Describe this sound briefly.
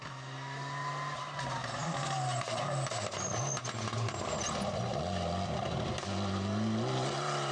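Mitsubishi Lancer Evolution rally car's turbocharged four-cylinder engine driven hard as the car approaches and passes.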